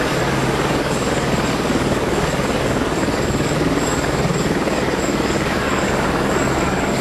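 Helicopter running close by: a loud, steady engine drone with fast, even rotor chop.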